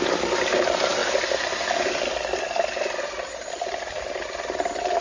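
Corded power drill with a whisk paddle attachment running steadily as it churns plaster in a plastic bucket, its motor whine dropping in pitch about two seconds in and then wavering as the speed changes.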